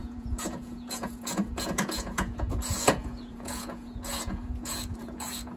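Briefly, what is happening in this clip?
Hand ratchet wrench clicking in runs of rapid strokes as bolts are worked loose on the engine.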